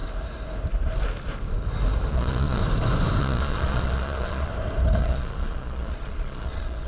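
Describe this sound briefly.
Wind buffeting the camera's microphone over water rushing and splashing around a stand-up paddleboard riding sea waves.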